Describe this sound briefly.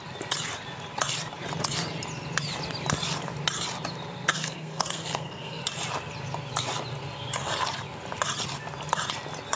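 A spatula stirring food in a cooking pot, with repeated scrapes and clinks against the pan over a light sizzle.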